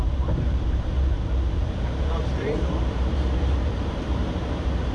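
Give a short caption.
Steady, loud low rumble of airflow and engine noise inside an Airbus airliner's cockpit during the approach to landing.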